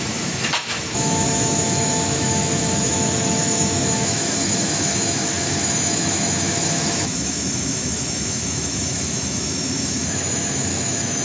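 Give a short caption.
Jet aircraft engines running: a steady rush with a high whine.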